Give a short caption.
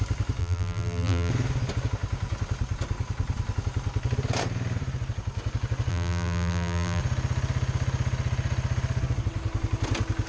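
Polaris Sportsman ATV engine running while riding a trail.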